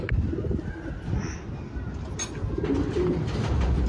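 Domestic pigeons cooing in a loft, with a couple of sharp knocks near the start and about halfway.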